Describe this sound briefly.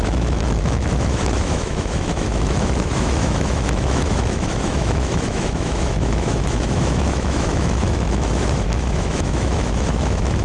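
Onboard sound of a vintage Fiat race car at speed: its engine running hard under heavy wind buffeting on the microphone.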